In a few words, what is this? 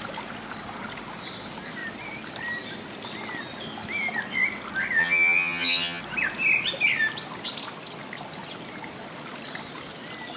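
blackbird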